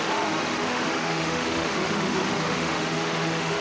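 Steady mechanical hum of a fan-driven machine, several low tones held over an even whir, with faint indistinct voices now and then.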